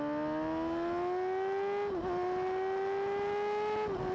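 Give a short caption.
Yamaha R1's inline-four engine at racing speed, heard from a tail-mounted camera.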